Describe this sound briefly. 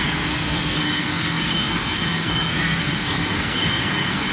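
Steel-bar induction hardening and tempering line running: a steady, even rushing noise with a few thin steady whining tones over it.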